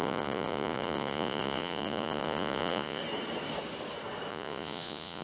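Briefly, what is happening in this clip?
Class 450 Desiro electric multiple unit pulling out and running past close by, with traction motor whine and steady wheel-on-rail rumble.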